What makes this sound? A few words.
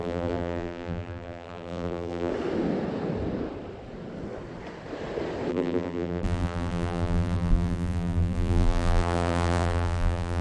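ocean waves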